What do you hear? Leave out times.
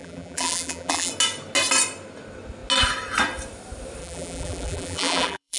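Chopped onion pieces tipped from a steel plate into a steel bowl of bottle gourd pieces, with a run of short clinks and clatters of steel on steel.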